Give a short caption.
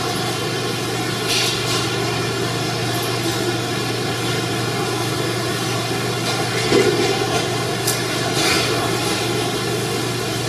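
Steady whine and rumble of a Boeing 747's four turbofan engines at idle thrust as the airliner taxis.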